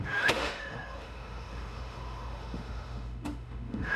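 Cordless nail gun firing into wood trim twice, about half a second in and again at the end, each shot a sharp crack followed by a thin motor whine that slides down in pitch.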